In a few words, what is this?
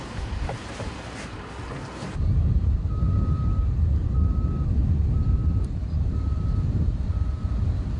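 backup alarm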